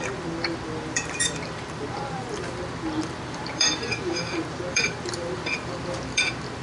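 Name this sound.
fork on plate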